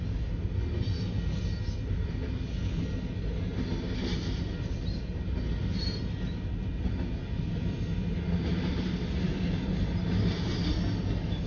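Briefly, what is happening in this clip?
Double-stack intermodal freight train rolling past: a steady rumble of wheels and cars on the rails, with brief wheel squeals now and then.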